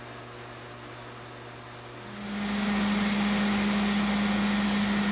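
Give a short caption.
Light benchtop drill press running, its stub-length drill cutting holes in an O1 tool-steel blank held in a milling vise, a steady motor hum.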